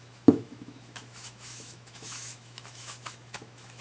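Soft rustling and rubbing of a damp paper spiral handled in the palm, with a single knock about half a second in.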